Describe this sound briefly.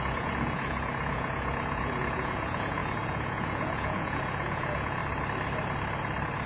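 Heavy engine idling steadily.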